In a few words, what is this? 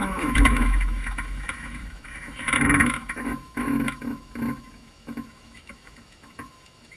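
hang glider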